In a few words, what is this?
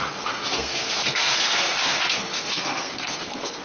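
dog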